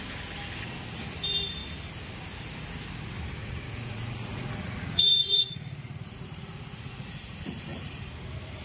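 Steady street and engine rumble, with a short vehicle horn toot about one and a half seconds in and a louder double honk just past halfway.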